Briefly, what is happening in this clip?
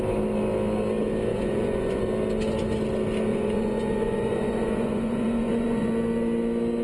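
Rally car engine heard inside the cabin, pulling at steady high revs with its note climbing slowly.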